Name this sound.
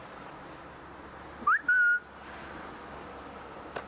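whistle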